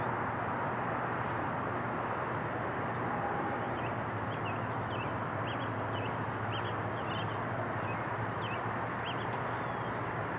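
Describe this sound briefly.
Steady rumble of an Airbus A330's twin jet engines on final approach, fading slightly as the airliner moves away. Small birds chirp in short notes throughout.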